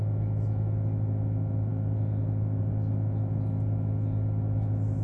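Airliner engine noise heard inside the passenger cabin in flight: a steady low hum with fainter steady tones above it, unchanging throughout.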